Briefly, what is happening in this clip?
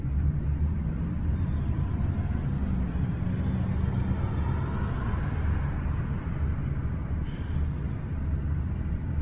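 Steady low rumble of road traffic.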